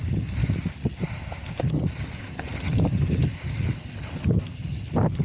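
Mountain bike riding along a trail: uneven low rumbling that surges every half second or so, with a few sharp clicks and knocks.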